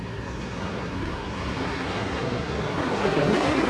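Small sea waves lapping and washing over a concrete step at the water's edge, one wash swelling louder about three seconds in.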